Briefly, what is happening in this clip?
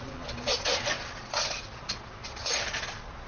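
Small metal hardware being handled on a workbench: scattered light clicks and clinks.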